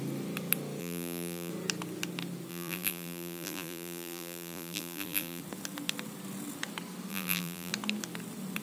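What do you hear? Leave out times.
Sharp clicks of the buttons on a GeekVape Aegis Solo vape mod, pressed in quick runs to step through its menus.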